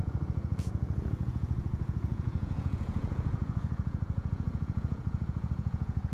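A Honda CBR150R motorcycle being ridden at a steady pace: its 149 cc single-cylinder engine running, heard together with a dense, rapidly fluttering low noise of wind and road that does not let up.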